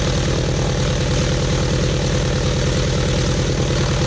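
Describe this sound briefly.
Seven-cylinder Jacobs R-755-B2 radial engine of a Cessna 195B running steadily with its propeller turning, at a constant low speed with no change in rpm.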